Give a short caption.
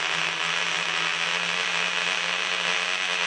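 Tiny G-Mark 03 model engine running at high speed with a steady buzzing whine.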